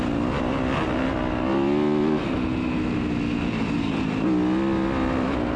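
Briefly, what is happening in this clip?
Yamaha YZ250 two-stroke dirt bike engine being ridden hard, its pitch climbing and dropping over and over as the rider works the throttle and gears.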